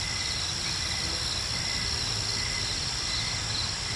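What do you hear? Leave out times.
Crickets chirping: a steady high-pitched trill with a fainter, evenly pulsing chirp lower down.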